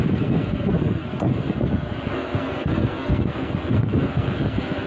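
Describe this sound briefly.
Steady rushing, fluttering airflow noise from a fan blowing near the microphone, mostly low-pitched and buffeting.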